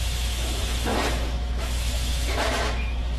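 Paper pattern strips rustling and sliding on paper in two short bursts as they are shifted by hand, over a steady low hum.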